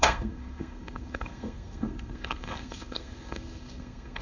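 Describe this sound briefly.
Cat grooming close to the microphone: faint licking and nibbling clicks at her paw and fur.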